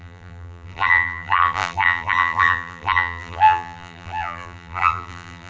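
Miniature dachshund barking at quarry hidden in a brush pile: a quick run of about ten high barks over some four seconds, coming further apart and dropping in pitch toward the end.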